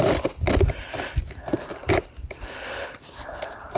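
Footsteps crunching in crusted snow, with brushing through dry grass and twigs. Most of it comes in the first second, then only a few soft crunches.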